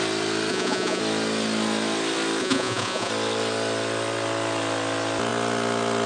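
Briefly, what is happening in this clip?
Small turbocharged dirt bike engine in a Power Wheels Barbie Mustang, revving up and held at high, steady revs while the rear tyres spin in place on concrete in a burnout.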